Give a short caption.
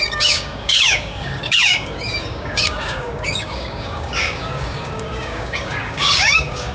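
Caged parakeets and other small parrots calling: a continual run of sharp squawks, many sliding down in pitch, over steady chattering.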